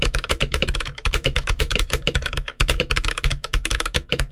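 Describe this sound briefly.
Fast, continuous typing on a stock Akko 5087B Plus mechanical keyboard with Akko CS Jelly Black switches and PBT keycaps: a steady stream of overlapping keystroke clacks with a low thud under each. The reviewer says this keyboard sounds like a bell out of the box.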